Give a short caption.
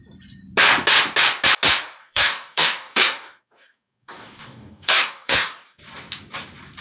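Hammer striking a galvanized iron sheet as its edge is beaten down over a wooden beam to bend it.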